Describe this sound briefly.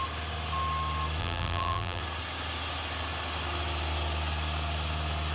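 Heavy diesel engine of a road roller working hard in deep mud.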